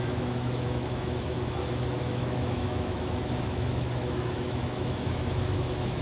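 Steady idling diesel engine of a passenger train standing at the platform: an even low hum with a few steady tones, no change in speed.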